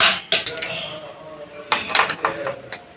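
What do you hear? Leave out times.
Egg shells being cracked with a small kitchen knife over a steel saucepan: a series of sharp taps and cracks, in a few short groups.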